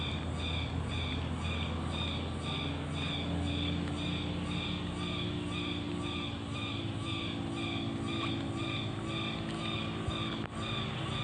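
Forest ambience: a high, pulsing animal call repeating steadily about two or three times a second, with a single sharp click about ten and a half seconds in.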